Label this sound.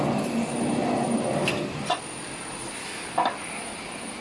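can seamer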